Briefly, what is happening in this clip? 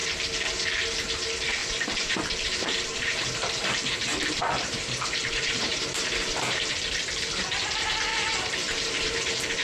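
Tofu frying in hot oil in a wok: a steady sizzle with crackles all through.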